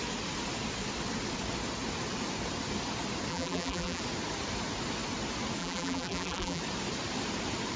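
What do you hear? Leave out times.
Waterfall and its stream rushing steadily, an even wash of falling water.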